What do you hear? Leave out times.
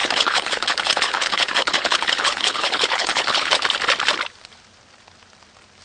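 Plastic protein shaker bottle shaken hard, a fast rattling clatter of its contents in three long bursts with short pauses between.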